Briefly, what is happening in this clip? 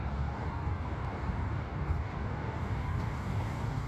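Steady rumble of freeway traffic, an even wash of noise without distinct events.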